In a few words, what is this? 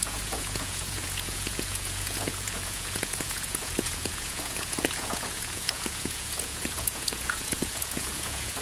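rain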